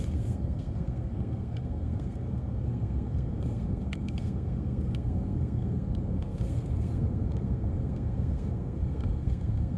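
Car interior noise while driving: a steady low rumble from the engine and the tyres on the road.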